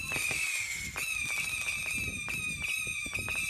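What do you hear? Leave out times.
Fireworks going off in quick succession: a high, wavering whistle runs almost without a break over sharp bangs and crackling. The whistle drops out briefly a few times.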